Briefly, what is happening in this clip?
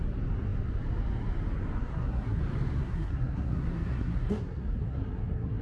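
City street traffic: cars passing in a steady rumble.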